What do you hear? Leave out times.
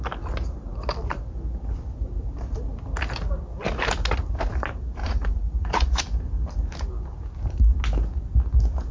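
Footsteps of a walker on a forest path, an irregular run of steps at walking pace.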